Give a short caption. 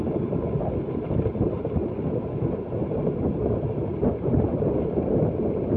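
Wind buffeting the microphone on a moving motorbike, a gusty rushing noise over the low rumble of the ride.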